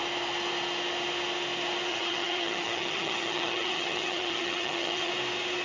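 Handheld electric mixer running at a steady speed with an even whine, its beater whipping instant coffee, sugar and hot water in a plastic cup.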